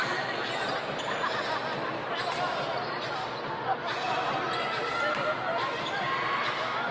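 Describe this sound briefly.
A basketball bouncing and knocking on the court at scattered moments during play. Underneath runs the steady chatter of a large crowd of spectators.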